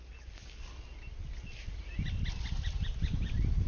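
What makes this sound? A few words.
bird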